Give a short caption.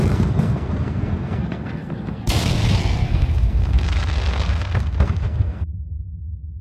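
Fireworks display.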